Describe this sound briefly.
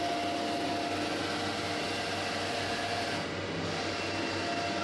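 Mikron WF 51 D milling machine running under power.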